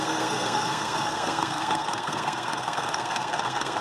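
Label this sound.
tractor engine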